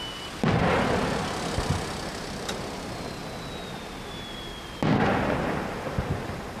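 Aerial firework shells going off one at a time: two sharp booms about four seconds apart, each echoing away and followed by a couple of small pops. Before each boom a thin whistle falls in pitch.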